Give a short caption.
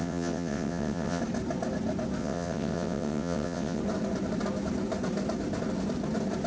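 Flywheel-driven mechanical power presses running, a loud steady machine hum.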